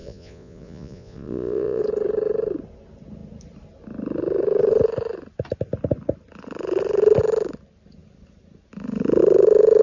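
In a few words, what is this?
cat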